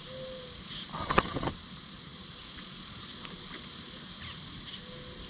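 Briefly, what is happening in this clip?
Steady outdoor insect chorus: a high, finely pulsing trill over a hiss.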